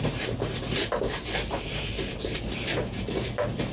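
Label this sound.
gourd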